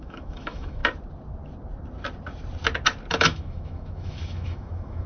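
Irregular light clicks and taps of parts being handled and fitted as the box is put back on over a small inverter generator's carburetor during reassembly.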